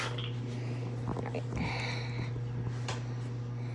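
A few light clicks and taps of kitchen items being handled over a steady low hum.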